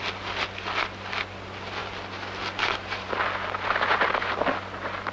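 Dry grass rustling and crackling as a European hamster drags it into its burrow, in irregular bouts: one in the first second and a half, a louder one from about the middle.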